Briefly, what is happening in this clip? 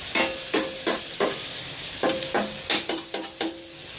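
A spoon clinks and scrapes as minced beef is tipped into a stainless steel frying pan.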